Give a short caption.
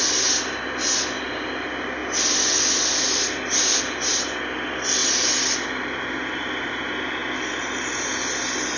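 A John Deere farm tractor's engine idling as a steady hum.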